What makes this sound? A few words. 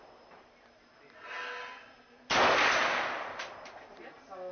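rifle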